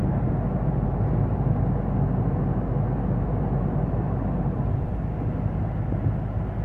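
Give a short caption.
Steady road and engine noise inside a car's cabin while driving at highway speed.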